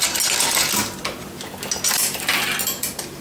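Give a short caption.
Bicycle roller chain clinking and rattling as it is handled and fed onto the crankset's chainring, with scattered metal clicks.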